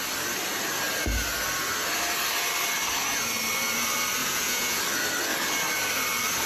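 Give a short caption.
INSE S600 cordless stick vacuum running steadily in handheld mode, its motorized floor head on carpeted stairs, with a few knocks as the head is worked along the stair.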